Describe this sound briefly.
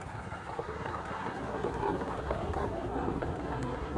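Mitsubishi Triton pickup driving on a gravel road: tyres crunching over loose stones with road and wind noise, growing steadily louder as it gathers speed.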